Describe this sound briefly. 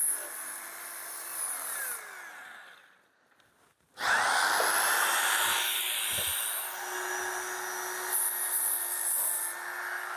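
Electric finger file belt sander running, its narrow abrasive belt filing the freshly cut sheet-metal edges of window openings in a van panel to tidy and straighten them.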